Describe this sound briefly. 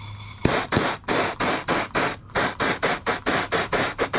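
Handheld gas torch hissing as its flame heats heat-shrink tubing on wiring.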